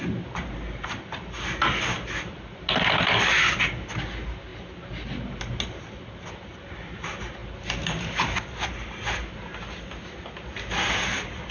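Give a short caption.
Typing on a desktop computer keyboard: scattered, light key clicks.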